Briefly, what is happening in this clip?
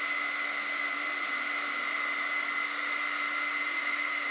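Handheld hair dryer running steadily, blowing air at a fidget spinner to spin it: a constant rush of air with a steady high motor whine.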